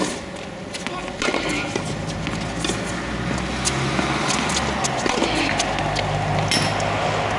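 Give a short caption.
Tennis rally on a hard court.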